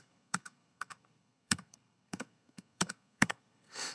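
Keystrokes on a computer keyboard: about a dozen separate, irregularly spaced key taps while editing text to join two paragraphs into one. A short soft hiss comes near the end.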